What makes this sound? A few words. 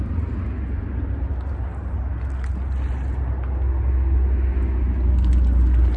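water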